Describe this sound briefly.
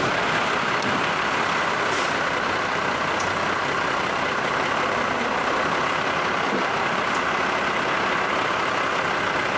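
Steady engine drone of a heavy road vehicle.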